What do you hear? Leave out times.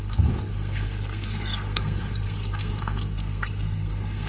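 Eating sounds of saucy noodles and shrimp: short wet chewing clicks and smacks.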